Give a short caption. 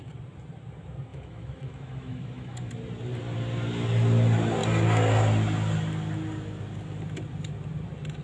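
Transformer-type soldering gun humming steadily at mains pitch while it heats the pins of an IC to desolder it from a circuit board.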